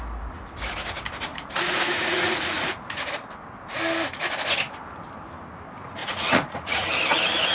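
Cordless drill running in a few short runs with a steady whine: pilot-drilling a hole through a diamond plate rocker panel with a 7/64 bit, then driving a self-tapping screw near the end. A sharp click comes just before the last run.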